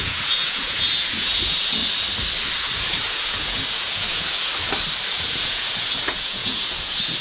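Summer forest ambience: a steady high-pitched drone of insects that pulses at times, with soft footsteps on a wooden boardwalk beneath it.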